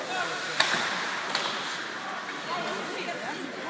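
Ice hockey arena crowd noise with scattered voices, and two sharp clacks from play on the ice, about a second and one and a half seconds in.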